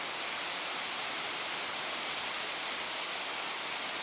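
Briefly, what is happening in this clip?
Steady rush of falling water from a partly frozen waterfall, an even noise without a break.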